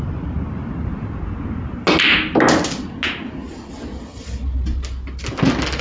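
A snooker cue tip strikes the cue ball with a sharp click a little over one and a half seconds in. About half a second later comes a second click as the cue ball hits an object ball, then a softer knock. Several lighter knocks and taps follow near the end, over a steady low hum.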